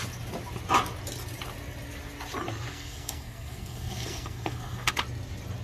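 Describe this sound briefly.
AO Smith gas water heater burner running with a steady rushing hiss over a low hum.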